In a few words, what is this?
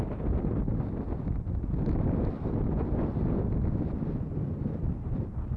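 wind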